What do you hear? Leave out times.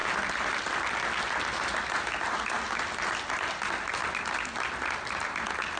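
Audience applauding: many people clapping together.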